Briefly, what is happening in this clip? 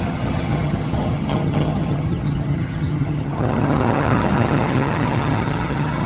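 Kubota utility vehicle towing a trailer driving past, its engine running over tyre noise.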